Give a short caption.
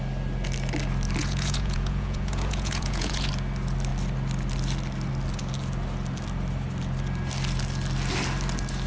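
A steady low hum under scattered rustling, crackling and light clicks from hands handling a plastic carrying case and its foam-packed contents.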